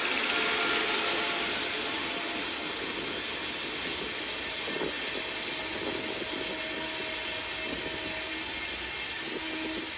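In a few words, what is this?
train horn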